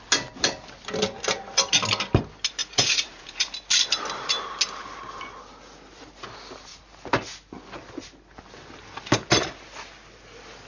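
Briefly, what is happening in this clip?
Metal hand tools clinking and knocking: irregular clatter and taps.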